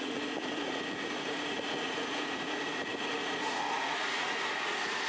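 Electric motor of a workshop machine running steadily, a continuous hum and whine, with its lower hum fading about three seconds in.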